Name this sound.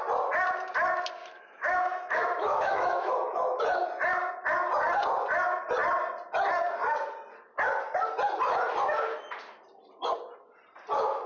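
dog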